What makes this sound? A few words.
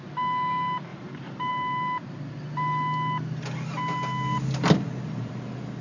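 car engine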